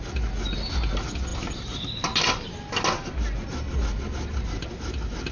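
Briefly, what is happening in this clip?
Carrots being grated by hand on metal graters.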